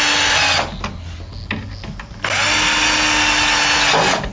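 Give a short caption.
Power drill driving screws through a metal slide bracket into a cabinet panel.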